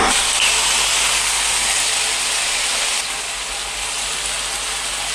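Thin strips of marinated beef frying in a hot oiled pan on high heat, left unstirred to brown underneath. There is a steady, faint sizzle after a brief louder noise at the start.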